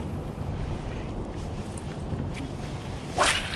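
A fishing rod whipping through the air on a cast: one short, sharp swish a little past halfway.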